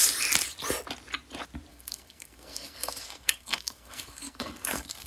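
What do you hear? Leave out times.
Close-miked chewing and biting of marinated grilled beef short ribs (LA galbi): irregular wet smacks and crunches, with pauses between mouthfuls.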